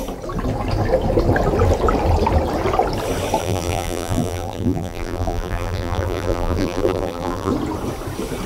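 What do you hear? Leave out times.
Muffled underwater water movement and bubbling.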